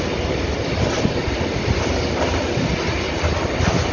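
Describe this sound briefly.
Freight train of container and tank-container wagons rolling past: a steady rumble of wheels on rail, with scattered clicks of the wheels over the track.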